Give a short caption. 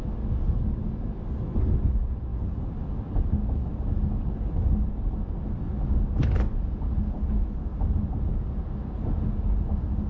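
Car driving on the road.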